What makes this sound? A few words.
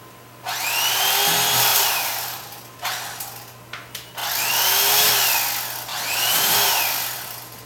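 electric knife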